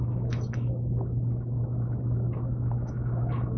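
Metal kitchen tongs peeling the soft skin off cooked pumpkin, with a few light clicks, two of them about half a second in, over a steady low hum.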